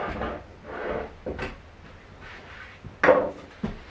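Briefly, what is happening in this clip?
Hand tools and parts being handled in an engine bay: scattered sharp clicks and knocks with rubbing and scraping between them.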